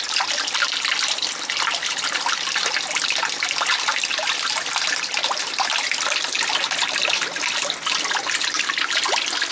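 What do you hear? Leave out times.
Water trickling and splashing steadily into a garden fish pond, a dense even patter of small splashes.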